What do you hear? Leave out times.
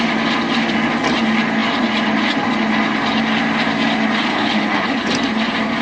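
Crab fishing boat's machinery running: a steady mechanical drone with a constant low hum.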